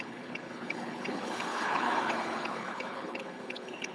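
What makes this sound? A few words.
turn signal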